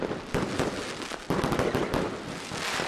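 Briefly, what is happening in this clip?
Aerial fireworks going off in quick succession, a dense run of bangs and crackling bursts.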